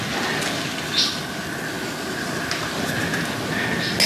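Needle-nose pliers working at a nail stuck in a trailer tire's rubber tread, heard only as faint clicks and one brief scrape about a second in, over quiet room tone; the pliers fail to pull the nail out.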